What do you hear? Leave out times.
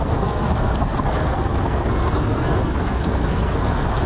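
Wind rushing over the microphone of a camera held out the side window of a moving vehicle, mixed with steady tyre and road noise from driving on a gravel road.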